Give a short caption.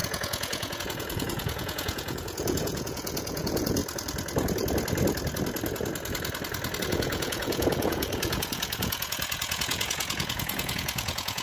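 Engine of a small walk-behind tractor (power tiller) running steadily with an even, rapid chugging as the machine is driven along.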